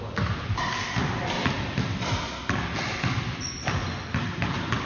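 Basketballs bouncing on a hardwood gym court, a run of repeated thuds in a large gymnasium.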